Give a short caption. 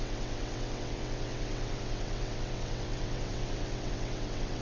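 Steady electrical hum and buzz under an even hiss, unchanging throughout, with no other sounds from the action.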